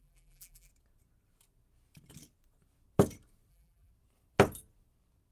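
Metal euro cylinder lock being knocked and shaken to free a pin stuck down in its fifth chamber. A few faint metallic clicks are followed by two loud sharp knocks about a second and a half apart, and a lighter click near the end.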